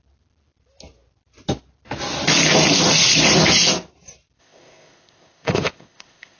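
Water running from a tap for about two seconds, starting and stopping abruptly, with a few faint handling clicks around it.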